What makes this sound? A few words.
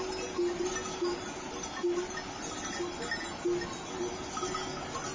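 livestock bell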